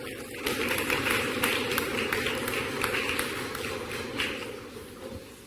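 Audience applause: many hands clapping, building up about half a second in and dying away near the end.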